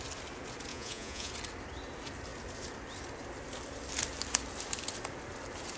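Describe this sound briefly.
Leaves and twigs rustling and crackling as a leafy sprig is handled and someone moves on the forest-floor litter: a few scattered sharp crackles.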